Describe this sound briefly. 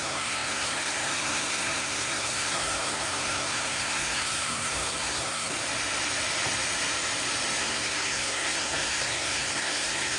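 Diced chicken breast sizzling in hot oil in a frying pan, stirred with a wooden spatula. The steady sizzle grows gradually louder.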